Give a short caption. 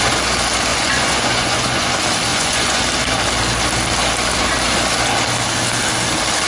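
Sliced onions sizzling steadily in hot oil in a pot, stirred with a wooden spoon that scrapes and knocks against the pot now and then.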